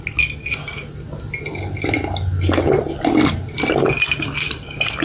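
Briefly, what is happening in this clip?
A person drinking from a lidded paper cup: faint clicks and rustles as the cup is handled.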